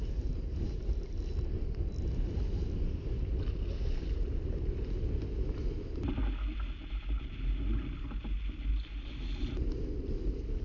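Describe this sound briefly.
Strong wind buffeting the microphone of a GoPro action camera on a kayak.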